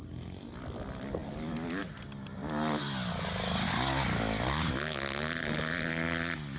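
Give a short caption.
Dirt bike engine approaching and passing close by, the revs rising and falling as the rider goes over a jump.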